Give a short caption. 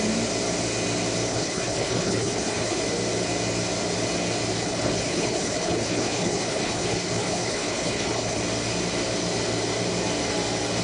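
Steady mechanical hum and whir of an inductively coupled plasma etch system's vacuum pumps and cooling fans, with several steady tones held throughout and a faint whine that rises and falls a few times.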